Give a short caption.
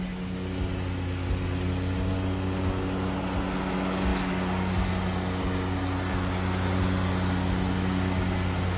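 John Deere Z970R zero-turn mower's 35-horsepower Kawasaki gasoline engine running steadily while mowing, a constant engine drone with no change in speed.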